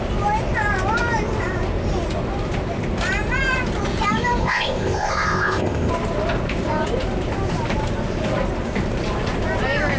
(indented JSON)
{
  "title": "Zhunan, Miaoli - inside the Trains",
  "date": "2012-02-01 21:23:00",
  "latitude": "24.68",
  "longitude": "120.88",
  "altitude": "7",
  "timezone": "Asia/Taipei"
}